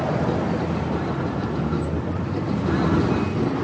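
Steady road traffic noise, the running of vehicles along a busy road.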